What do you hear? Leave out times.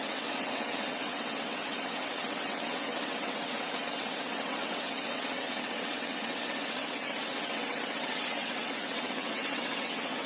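A stationary engine drives a 60-inch circular sawmill blade, running steadily as thin boards are ripped from timber.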